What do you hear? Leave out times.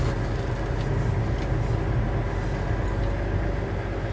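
A truck's diesel engine running at low speed while it manoeuvres to park, a steady low rumble that swells and eases.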